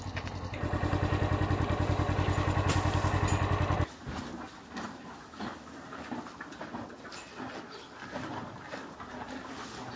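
An engine running with a rapid, even pulse, steady and fairly loud, that cuts off abruptly about four seconds in. After that there are only soft scattered clicks and rustles.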